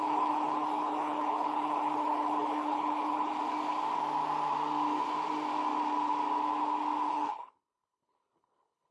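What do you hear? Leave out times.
Braun hand-held immersion blender running in its plastic beaker, blending a thin mix of dry milk powder, water and sunflower oil.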